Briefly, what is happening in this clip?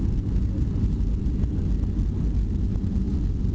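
Steady low rumble of a Boeing 737's turbofan engines and the rushing air, heard from inside the passenger cabin on the landing approach.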